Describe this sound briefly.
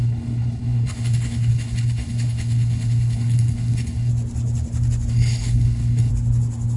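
Kitchen handling sounds: dishes and utensils clinking and paper crinkling, scattered clicks and rustles.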